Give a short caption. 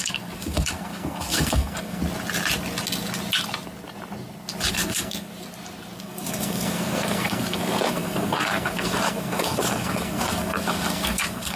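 Close-miked eating of a lettuce salad: irregular crunching and wet chewing, with a fork scraping and clicking against a glass bowl. A steady low hum runs underneath.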